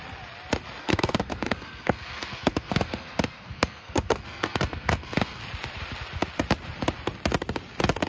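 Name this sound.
fireworks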